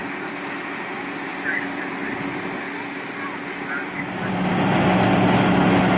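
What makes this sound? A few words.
fire truck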